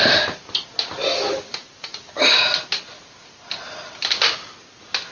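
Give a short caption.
Scattered clicks, knocks and rustles of a plastic toy water gun being picked up and handled.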